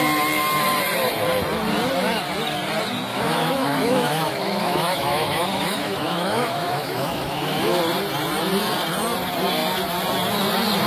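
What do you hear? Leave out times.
Several radio-controlled racing trucks' small engines revving up and down at once, their pitches rising and falling as they race.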